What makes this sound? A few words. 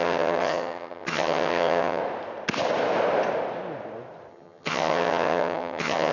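shotgun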